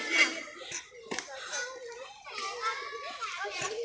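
Children's voices, talking and calling out while they play, with a couple of short knocks, one about a second in and one near the end.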